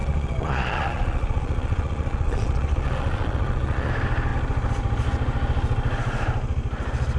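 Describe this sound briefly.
Bajaj Dominar 400's single-cylinder engine running with a steady low, fast pulse, with a few brief swells of higher-pitched noise over it.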